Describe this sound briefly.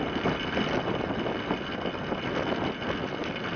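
Steady rushing wind over a fork-mounted camera on a moving track bike, mixed with the rolling of its tyres on the wooden velodrome boards, with a faint steady high whine.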